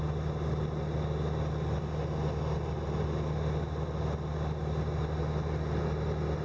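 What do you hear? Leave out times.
Light airplane's engine and propeller droning steadily, heard from inside the cabin with a rush of air noise.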